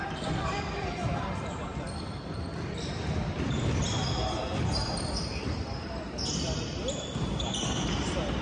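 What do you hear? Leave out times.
A basketball bouncing on a hardwood gym court during live play, with repeated thuds, sneakers squeaking and voices calling out, echoing in a large hall.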